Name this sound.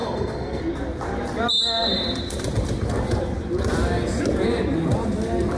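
whistle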